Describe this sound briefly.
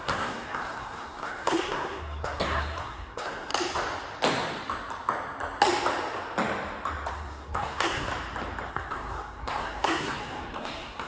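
Table tennis ball being hit back and forth in a practice rally.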